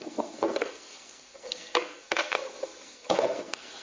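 Clicks and clatter of small metal bolts and the hard plastic airbox lid being handled and lifted off a motorcycle's airbox, with a louder knock about three seconds in.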